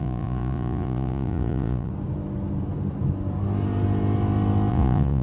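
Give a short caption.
Ford Mustang's 5.0 V8 heard from inside the cabin, pulling steadily at speed, its drone building slowly.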